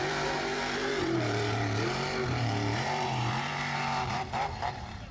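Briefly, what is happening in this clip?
Mud race truck engine revving hard, its pitch swinging up and down over and over as the throttle is worked.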